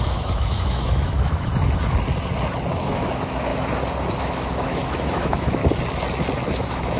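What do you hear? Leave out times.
Fishing boat's engine running steadily under way, a constant low hum, with wind buffeting the microphone and water rushing past the hull.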